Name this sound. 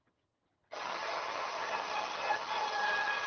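router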